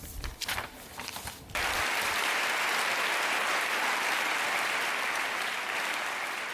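Audience applauding: clapping breaks out suddenly about a second in, holds steady, then fades out near the end. Before it, a few soft knocks and rustles.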